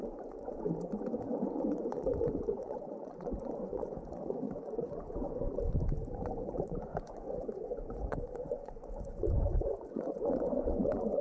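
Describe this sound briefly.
Muffled underwater sound of water sloshing and gurgling around a submerged camera, dull and lacking all high tones, swelling and easing in loudness.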